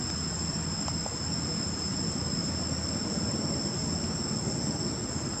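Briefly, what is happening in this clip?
Insects droning steadily in two high, unbroken tones over a low background rumble.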